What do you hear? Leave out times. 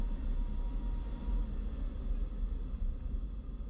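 Airflow rushing over the canopy of a Grob G103 Twin Astir glider in flight: a loud, steady, deep rumble of wind noise in the cockpit, with faint steady high tones above it.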